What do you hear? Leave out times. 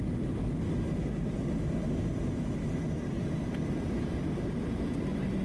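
Cabin noise of a Boeing 737-700 on final approach and landing: a steady, loud rumble of its CFM56 engines and rushing air.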